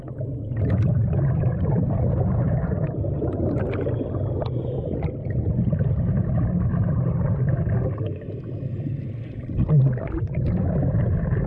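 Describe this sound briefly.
Scuba diver breathing through a regulator underwater.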